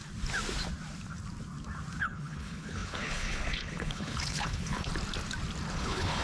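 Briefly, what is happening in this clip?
Waterfowl calling: short scattered honks and chirps over a steady low rumble, with occasional clicks.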